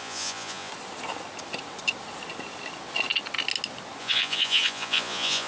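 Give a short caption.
Hard plastic pieces of a Square-2 twisty puzzle's core clicking and tapping against each other as they are handled and fitted together.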